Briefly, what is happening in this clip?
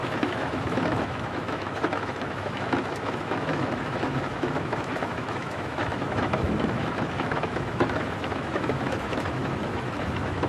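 Steady rain falling against a window pane: an even hiss of many drops, with a low rumble underneath that swells now and then.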